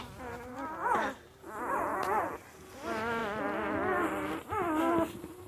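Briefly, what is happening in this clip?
One-week-old Labradoodle puppies whining and squeaking: a string of wavering, high-pitched whines one after another.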